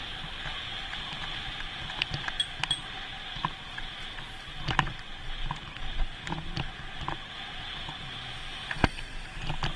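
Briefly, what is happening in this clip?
Steady road and wind noise from a bicycle riding through traffic, broken by frequent small clicks and knocks from bumps in the road.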